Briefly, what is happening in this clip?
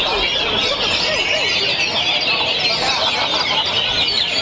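Many caged oriental magpie-robins (kacer) singing at once: a dense, unbroken chorus of fast, high warbling and chirping notes, the birds' songs overlapping throughout.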